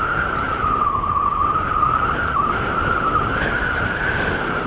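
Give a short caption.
Wind rushing over the microphone of a camera on a tandem paraglider in flight, a loud steady buffeting.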